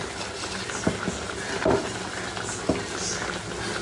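Pizza dough being worked by hand in a ceramic bowl: a few dull knocks and slaps about once a second, the loudest about halfway through.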